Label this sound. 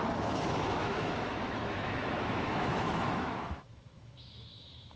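noise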